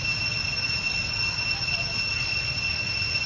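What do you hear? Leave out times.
Steady, high-pitched insect drone of several even tones held without a break over a low rumble.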